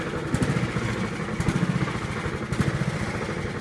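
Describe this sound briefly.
Honda HRT216 lawn mower's small single-cylinder engine running steadily.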